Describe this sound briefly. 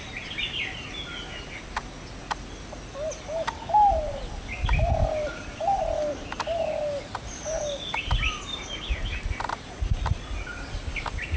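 Spotted dove cooing.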